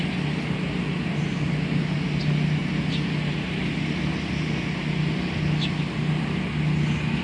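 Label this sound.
electric dirt bike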